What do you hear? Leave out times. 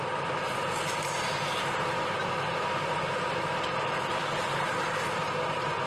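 Whole octopus cooking on high heat in its own released juices in a large stainless steel pot, sizzling and bubbling with a steady, even hiss.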